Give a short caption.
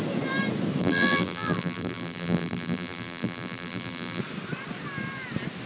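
Wind buffeting the microphone in an uneven rumble.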